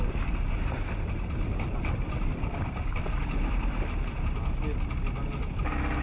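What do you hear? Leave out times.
Boat engine idling, mixed with wind and water noise.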